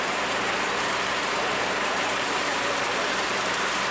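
Heavy truck engine idling steadily, with a constant hiss over it.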